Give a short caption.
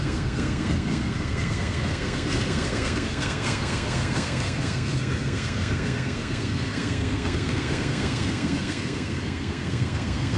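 Double-stack intermodal well cars rolling past close by.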